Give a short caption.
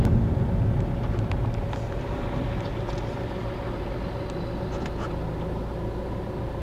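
Steady engine and tyre rumble of a car on a wet road, heard from inside the cabin.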